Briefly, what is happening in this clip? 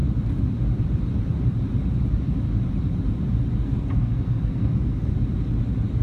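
Steady low rumble of a Boeing 737-800's CFM56 jet engines and rushing airflow heard inside the passenger cabin, with a faint steady high tone over it.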